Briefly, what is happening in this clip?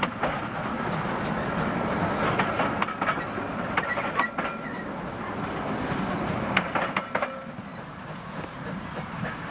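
Steam locomotive pulling away.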